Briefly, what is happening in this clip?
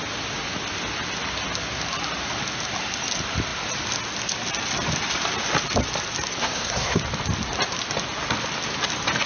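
Heavy rain in a summer thunderstorm, a steady hiss.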